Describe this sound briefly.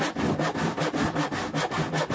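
Handsaw cutting through a wooden board in quick, steady back-and-forth strokes.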